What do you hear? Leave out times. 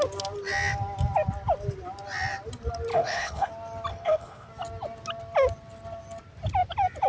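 Grey francolin (teetar) hen giving a string of short, soft calls, some sliding in pitch, with a few brief rustles in between.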